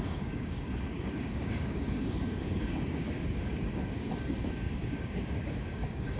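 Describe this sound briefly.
Empty coal hopper cars of a long freight train rolling past at steady speed, their wheels rumbling and clattering on the rails.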